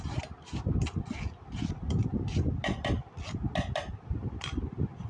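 A steel ladle scraping and knocking against a stainless-steel mesh strainer and steel bowls as soft cooked mango pulp is scooped out, a quick run of clicks and scrapes with a few sharper ringing metal clinks in the middle.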